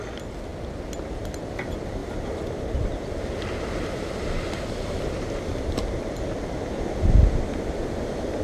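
Wind on the microphone and long grass rustling, with a few faint clicks and one dull low thump about three-quarters of the way through.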